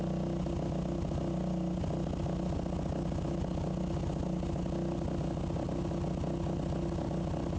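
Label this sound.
motorcycle engine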